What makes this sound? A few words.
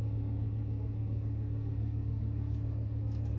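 car engine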